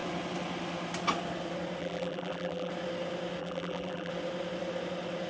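A steady machine hum made of several constant tones, with one faint click about a second in.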